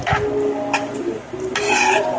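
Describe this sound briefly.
A metal spoon clinking and scraping against a plate of rice in a series of sharp, irregular clicks.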